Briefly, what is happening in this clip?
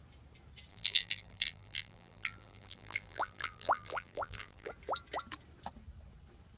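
Insects chirring in a steady, high-pitched pulsing trill. A quick run of sharp clicks.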